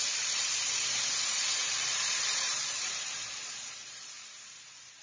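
Milk poured into a hot kadhai of ghee-roasted grated carrots, hissing loudly as it hits the hot pan. The hiss starts suddenly, holds for about three seconds, then dies away as the pan cools.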